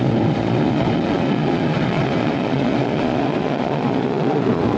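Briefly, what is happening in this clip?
Dirt late model race car engines running together in a loud, steady drone without hard revving, the pace of cars circling slowly under caution.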